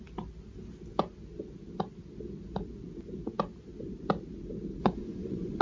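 A heartbeat recorded with a Stemoscope Bluetooth stethoscope, played back through a phone speaker: seven regular beats about every three-quarters of a second over a low hiss.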